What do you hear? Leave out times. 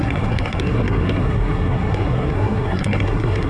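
Road and engine noise inside a car cabin at motorway speed.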